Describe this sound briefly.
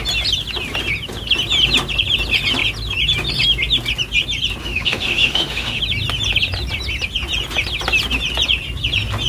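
A brood of young chicks peeping nonstop, many short high cheeps overlapping into a dense chorus.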